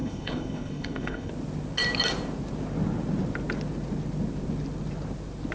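6 mm Allen key working the hydraulic motor's fixing bolts: faint scattered metal ticks, with a sharper metallic clink and short ring about two seconds in. A low steady hum sits underneath.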